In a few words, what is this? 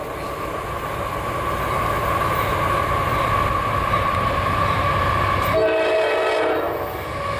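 train horn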